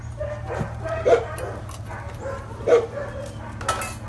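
A dog barking in short barks, the two loudest about a second and a half apart, over a steady low hum.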